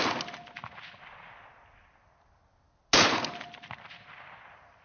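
Two shots from an unsuppressed AR-15 rifle in .223, about three seconds apart, each echoing and dying away over roughly two seconds. A faint short ring follows about half a second after each shot.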